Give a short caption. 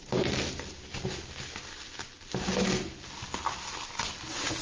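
Hands unwrapping a parcel: black plastic wrapping crinkling and packing tape tearing.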